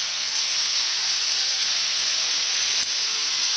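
Loud, steady hiss of an RTL-SDR receiver's FM audio with no station coming through, the open-squelch noise of an empty 2-metre channel. A brief click breaks it about three seconds in.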